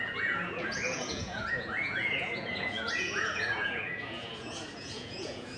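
Several caged white-rumped shamas singing over one another: a dense, unbroken tangle of quick chirps, whistled phrases and trills, easing a little near the end.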